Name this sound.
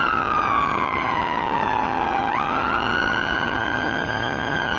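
siren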